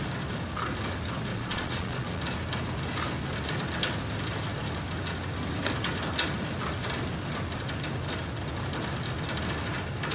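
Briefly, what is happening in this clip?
Steady light rain, with many small irregular drop ticks and a few sharper single drips.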